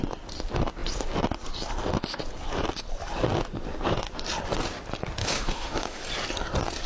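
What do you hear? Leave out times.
Shaved ice being bitten and chewed, close to a clip-on microphone: a dense run of sharp, crisp crunches, one after another.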